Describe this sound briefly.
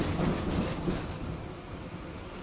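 Tram running along its rails.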